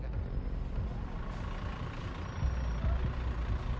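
Steady street noise of traffic and a heavy vehicle's engine running, with a deep rumble underneath.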